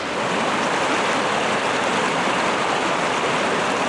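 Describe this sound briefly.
River water rushing over a rapid.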